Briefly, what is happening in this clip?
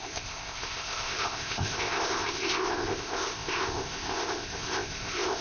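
Chopped onion, garlic and tomato sizzling in hot oil in a granite-coated pan while being stirred, with frequent light scrapes and taps.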